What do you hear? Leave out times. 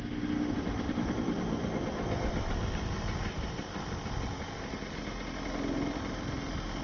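Dirt bike engine running as the bike is ridden along a dirt track, its note rising and falling repeatedly with the throttle.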